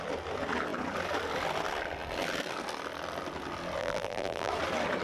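Steady rush of wind over the microphone of a camera moving fast through a concrete skatepark bowl, over the low rumble of wheels rolling on concrete.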